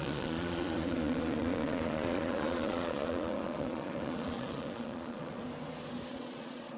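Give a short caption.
Class 91 electric locomotive standing with a steady electrical hum from its equipment.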